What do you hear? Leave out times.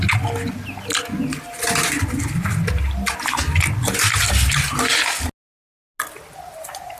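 A person chewing a mouthful of nasi padang close to the microphone, with irregular wet clicks and crunches.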